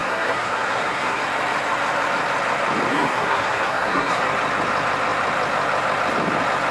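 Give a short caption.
Diesel engine of a 1986 Ford D84 military wing de-icer truck running steadily.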